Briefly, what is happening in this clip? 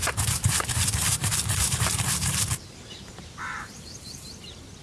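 Whole coriander seeds, fennel and cumin being ground, a gritty scraping crackle of crushing seeds.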